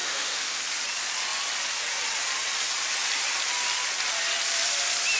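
Shower heads spraying water, a steady hiss of running water.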